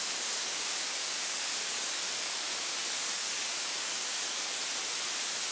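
Steady static hiss, flat and unchanging and brighter in the highs; it starts abruptly at the very beginning.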